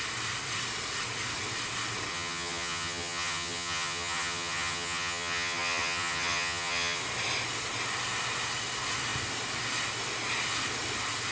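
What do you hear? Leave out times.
Airbrush spraying paint: a steady hiss of air and paint in two long bursts.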